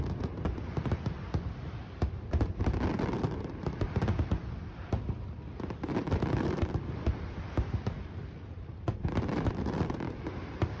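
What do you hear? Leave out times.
Fireworks finale: a dense, unbroken barrage of aerial shells launching and bursting, with rapid, overlapping bangs and no pause.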